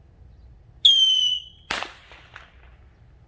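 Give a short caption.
Whistling firework rocket (삐리뽕) going off.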